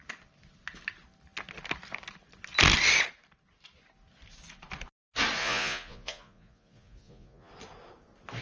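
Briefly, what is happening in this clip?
Scattered clinks and knocks of hand tools working on a bare engine block.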